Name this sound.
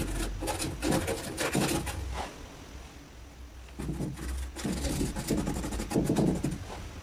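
paintbrush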